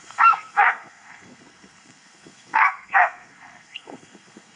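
A working cattle dog barking: two sharp barks about half a second in, then two more about two and a half seconds in.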